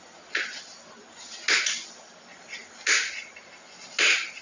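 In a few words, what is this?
hand tools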